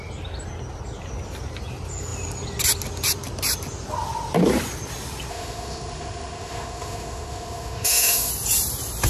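A few short spritzes from a pump-spray bottle of tanning oil, then a longer aerosol hiss from a WD-40 can near the end, over a low steady rumble. About halfway through there is one short sound that slides down in pitch; it is the loudest thing here.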